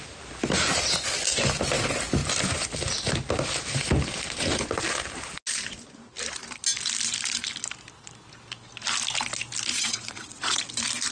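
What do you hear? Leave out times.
Hands squishing, pressing and stretching slime, including clear slime mixed with foam beads: a run of wet, sticky crackles, pops and clicks.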